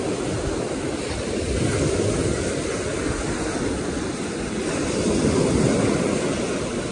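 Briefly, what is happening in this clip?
Small sea waves breaking and washing up a shell-covered beach.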